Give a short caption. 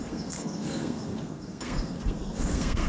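A few low, dull thumps and knocks.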